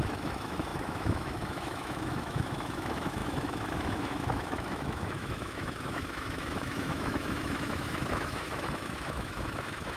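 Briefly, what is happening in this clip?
Small vehicle engine running while riding along a road, with steady wind and road rush.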